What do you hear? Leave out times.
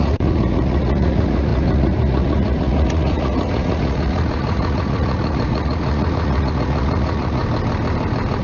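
Yuchai diesel engine of a Chinese front-end loader idling steadily, just after its fuel injection pump was refitted.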